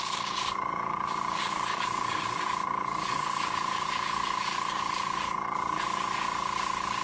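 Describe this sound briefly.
Dual-action airbrush hissing as it sprays a light mist of weathering paint in short passes.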